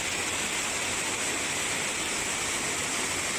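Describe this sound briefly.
Water rushing and splashing down a waterfall's rock steps, a steady, even roar.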